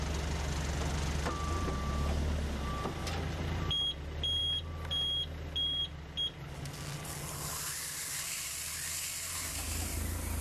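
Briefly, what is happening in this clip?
JCB 520-50 telehandler's diesel engine running steadily while it carries and handles silage bales.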